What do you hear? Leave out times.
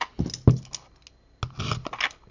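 A baseball card pack's wrapper torn open with crinkling, and the stack of cards handled in the hand: irregular rustles and small card clicks.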